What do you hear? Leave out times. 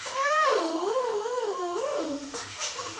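Baby monkey crying: a run of long, wavering, whining calls that rise and fall in pitch.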